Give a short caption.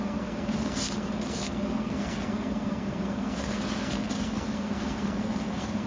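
Brief, soft rustles of linen-blend trouser fabric (linen, polyester, polyurethane) being handled and turned over, over a steady low hum.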